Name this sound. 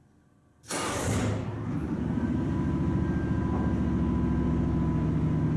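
elevator motor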